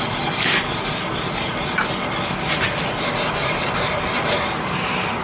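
240-grit sandpaper backed by a file rubbing lengthwise along a flat of an octagonal steel rifle barrel, a steady scratchy rub. It is smoothing out the contrast of the draw-filing marks to leave a duller, even shine before bluing.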